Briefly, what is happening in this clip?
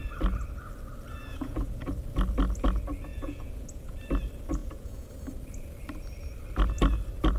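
Pileated woodpeckers pecking into peanuts and sunflower seed on a wooden platform feeder.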